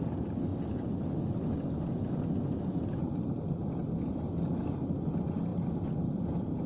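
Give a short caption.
Airbus A380 cabin noise heard from inside the passenger cabin: a loud, steady, low rumble of the jet's engines and rolling as it moves along the ground at the airport.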